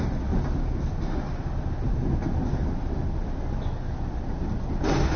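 Ride noise inside a moving ED4M electric train car: a steady low rumble of wheels and running gear on the rails, with a few light clicks and one louder clack about five seconds in as the wheels run over the track.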